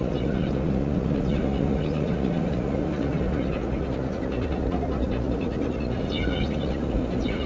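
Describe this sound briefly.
Car engine and road noise heard from inside the cabin as the car pulls away and drives along at steady speed.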